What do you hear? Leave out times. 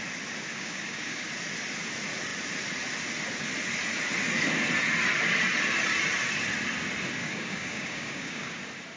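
LMS Royal Scot Class No. 46115 Scots Guardsman, a three-cylinder 4-6-0 steam locomotive, hissing steam loudly and steadily as it draws through the station.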